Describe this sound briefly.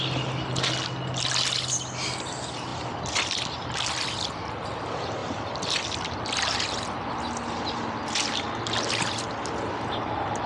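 Wooden oars of a rowing boat dipping and pulling through river water.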